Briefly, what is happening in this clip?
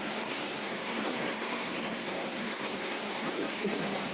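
Steady rain falling on wet paved ground: an even, unbroken hiss of splashing drops.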